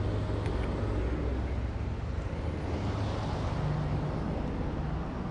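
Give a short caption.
Diesel engine of a John Deere 470G track excavator running as the machine swings and digs: a steady, loud low drone.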